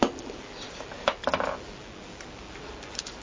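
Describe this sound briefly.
Scattered small metallic clicks and clinks from the clamp bolts being handled and threaded by hand into a motorcycle clutch master cylinder clamp on the handlebar. The clicks are irregular.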